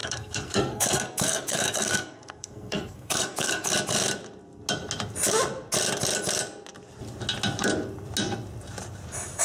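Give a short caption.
Pneumatic air ratchet run in repeated short bursts with brief pauses, tightening the bolts that draw a front wheel bearing into the steering knuckle.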